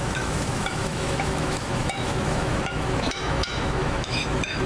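Metal spatula knocking and scraping against a frying pan as the cooked fish is slid out onto a plate: repeated short clanks that ring briefly, over a steady low background noise.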